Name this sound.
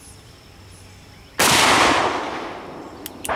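revolver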